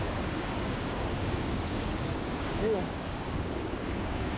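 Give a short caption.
Burney Falls, a tall waterfall, pouring into its plunge pool close by: a steady, even rush of falling water, with a few brief knocks.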